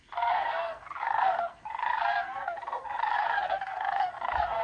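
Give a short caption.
A large flock of migrating sandhill cranes calling in flight overhead.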